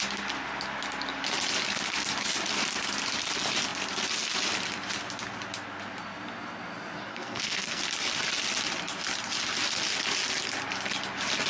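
Clear plastic bags crinkling and rustling as the model-aircraft parts inside them are handled, in irregular crackly bursts. About five and a half seconds in it drops to a quieter lull of about two seconds, then the crinkling picks up again.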